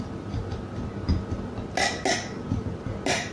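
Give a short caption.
A kitchen knife cutting a tomato on a glass cutting board.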